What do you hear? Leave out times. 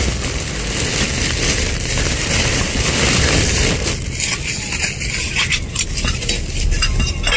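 Street cats moving about on a board on the ground.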